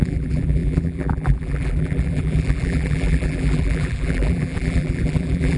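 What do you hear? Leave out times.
Steady wind rushing over a helmet-mounted action camera's microphone during a fast mountain-bike descent, mixed with the rumble and rattle of tyres rolling over loose rocky dirt.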